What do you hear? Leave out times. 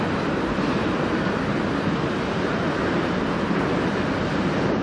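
Steady rumbling rush of the 222 m Great Lakes bulk freighter Spruceglen passing close by, its hull pushing through the water.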